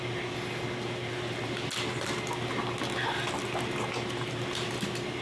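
Steady hiss and faint hum of room tone, with a few short sharp clicks and knocks, the loudest about two seconds in and another pair near the end.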